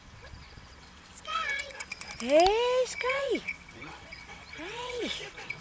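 Husky vocalising in drawn-out 'woo' calls: three pitched calls, each rising and then falling, the last one near the end, with a wavering higher whine before them.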